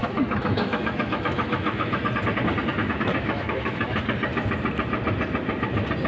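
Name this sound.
engine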